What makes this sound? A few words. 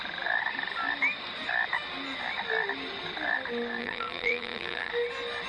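frog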